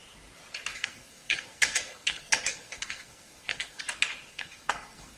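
Typing on a computer keyboard: faint, irregular key clicks in quick runs.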